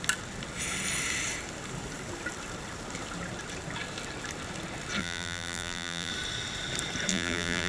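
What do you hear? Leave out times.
A scuba diver's regulator breathing underwater.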